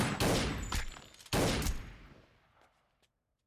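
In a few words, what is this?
gunshots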